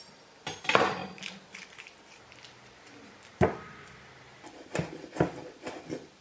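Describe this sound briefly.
Kitchen food-prep handling: rustling and clattering of packaging and dishes.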